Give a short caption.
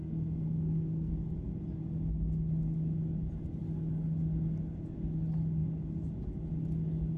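Boeing 737-800's CFM56-7B engines at idle, heard inside the cabin while taxiing after landing.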